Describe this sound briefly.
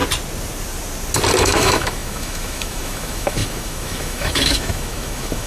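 Tree Lounge climbing tree stand being worked up a tree trunk: scattered faint clicks and knocks of the stand against the trunk.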